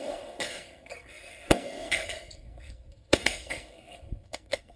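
Sharp gunshots on a shooting range, the loudest about one and a half seconds in and another about three seconds in, with handling noise between them. Near the end come several small metallic clicks as the bolt of a .22 single-shot bolt-action rifle is worked.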